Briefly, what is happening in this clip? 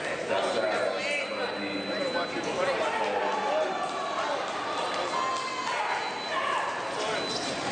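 Echoing hall ambience of people talking and calling out during a foil fencing bout, with scattered sharp clicks of blades and footwork on the piste and a faint high steady tone that comes and goes.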